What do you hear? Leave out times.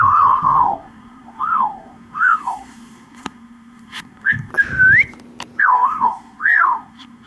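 Cockatiel whistling a string of short, clear notes that swoop up and down in pitch, coming in bunches with brief pauses. A faint steady low hum and a few soft knocks lie underneath.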